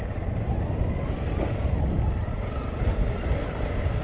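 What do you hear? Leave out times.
Honda CRF250L dual-sport motorcycle's single-cylinder engine running under way on a rough dirt trail, its note rising and falling with the throttle over heavy low wind rumble.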